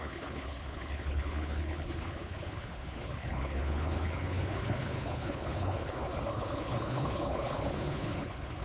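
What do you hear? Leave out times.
Diesel tractors and a lorry driving slowly past, engines running.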